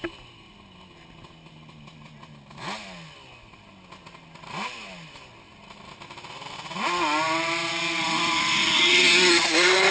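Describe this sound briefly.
ATV engines revving up and down in the distance.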